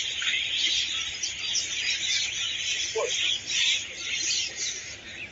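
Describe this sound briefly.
Many birds chirping and twittering at once, a dense, continuous chatter of short high calls.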